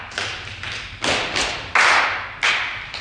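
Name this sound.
clapping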